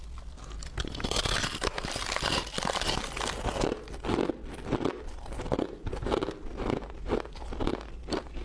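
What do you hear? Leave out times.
A person biting and chewing chunks of white ice.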